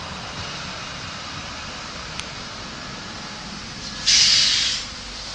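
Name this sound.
tram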